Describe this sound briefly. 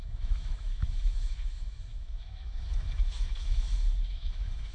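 Wind rumbling on the microphone of a selfie-stick camera carried by a downhill skier.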